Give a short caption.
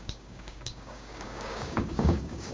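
Footsteps and shuffling of a performer moving on a stage floor.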